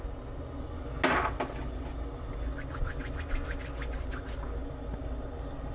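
A single sharp knock about a second in, then a run of soft, quick pats, about four or five a second, as after-shave tonic is patted onto the face with the hands.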